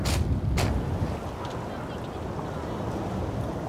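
Steady outdoor ambience on a beach by the sea, an even wash of noise, with two brief knocks in the first second.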